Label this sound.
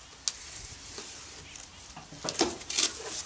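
cardboard box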